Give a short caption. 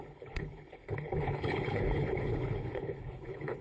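River water rushing and splashing against the bow of a kayak running a rapid, in loud surges as waves break over the bow, with frequent sharp knocks of water slapping the hull.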